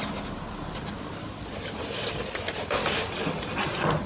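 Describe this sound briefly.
Gloved hands handling a cardboard toy box and its paper contents: scattered quiet rustles, scrapes and light taps.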